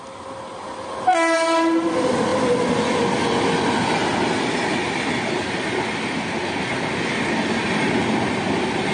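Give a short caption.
Indian Railways express train, an electric locomotive hauling red passenger coaches, passing at high speed.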